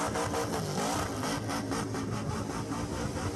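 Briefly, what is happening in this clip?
Supercharged burnout car's engine held at high revs during a burnout, its pitch wavering up and down, with a rapid crackle of sharp pops over it and spinning tyres underneath.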